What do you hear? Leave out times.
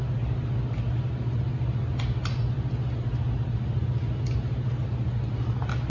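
Room tone: a steady low hum with a few faint ticks, most likely the book's pages being handled.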